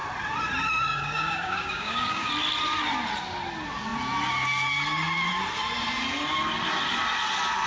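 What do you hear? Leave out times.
Muscle car doing a burnout or donuts: the tires squeal continuously while the engine's revs rise and fall over and over.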